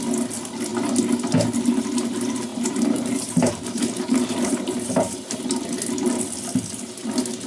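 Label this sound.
water tap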